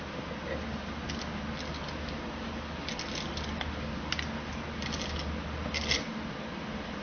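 Light metallic clicks and taps of a hand tool against aluminium transmission range sensor housings on a workbench, scattered and in small clusters. Under them runs a steady low hum that stops about six seconds in.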